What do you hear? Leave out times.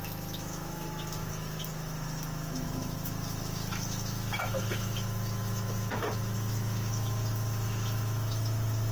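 Occasional sharp clicks of beads and fingers knocking against a hard tabletop as the beads are picked up and set down, over a steady low hum.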